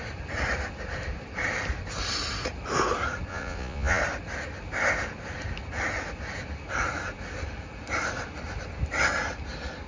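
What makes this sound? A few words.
breathing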